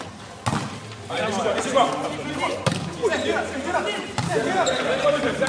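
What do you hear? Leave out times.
Volleyball being struck in a rally.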